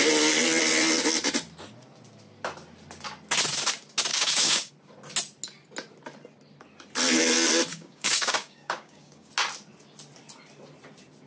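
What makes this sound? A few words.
cordless drill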